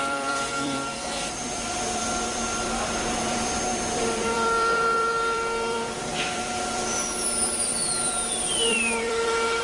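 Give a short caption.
HSD spindle of a CNC router running at high speed while its bit routes a curved wooden door-frame part: a steady high-pitched whine over the rasp of cutting wood.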